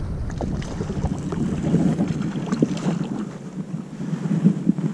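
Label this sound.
wind noise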